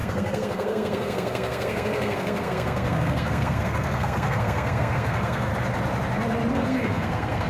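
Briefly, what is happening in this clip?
Lanz Bulldog tractor's single-cylinder hot-bulb two-stroke engine running steadily as it drives slowly past, with voices in the background.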